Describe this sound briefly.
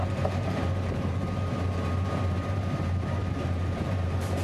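Vintage Škoda ČS11 narrow-gauge electric locomotive running slowly past at close range: a steady low hum with a thin whine, and scattered clicks and knocks from the wheels and track.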